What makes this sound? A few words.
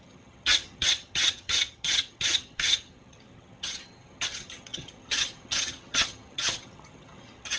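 wire brush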